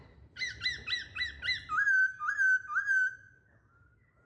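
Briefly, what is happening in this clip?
Black-throated laughingthrush singing: a string of loud phrases of clear whistles, some sliding down or up, mixed with rapid chattering runs.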